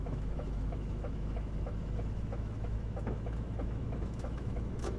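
Lorry's diesel engine running with a steady low hum inside the cab, while the turn-signal indicator ticks regularly, a little under three ticks a second. A couple of sharp clicks come near the end.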